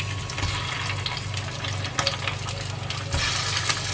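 Hot oil sizzling in a stainless steel frying pan as stuffed green chilies fry, with scattered pops and crackles over a steady hiss. A steady low hum runs underneath.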